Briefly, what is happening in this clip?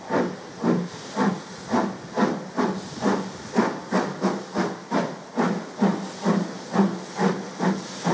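Steam locomotive starting a train.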